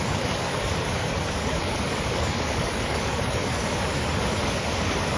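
Godavari River in flood, fast floodwater rushing in a steady, even wash of sound.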